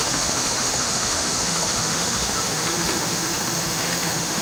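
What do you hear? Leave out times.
Antique Jost hot-air fan, its small Stirling engine and blades running fast and almost silently: a quiet steady hiss and whir with a faint low hum underneath.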